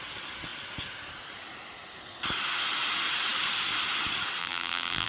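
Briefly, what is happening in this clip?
Corded angle grinder running with its disc against a small metal channel piece, a steady hissing grind with faint knocks of the work against the bench.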